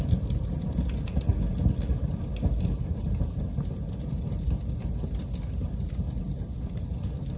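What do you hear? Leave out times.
Paper bags burning on a fireplace grate. The flames make a steady low rumble with scattered crackles and pops.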